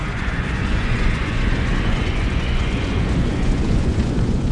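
Sound-design effect for a solar eruption: a deep rumble with a rushing, roaring hiss over it, slowly growing louder.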